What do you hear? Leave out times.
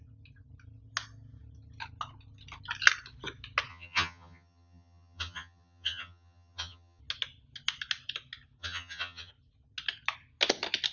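Plastic clicks and clatter of a Logitech K375s wireless keyboard being handled and turned over, its keys clicking under the fingers. There are irregular single clicks.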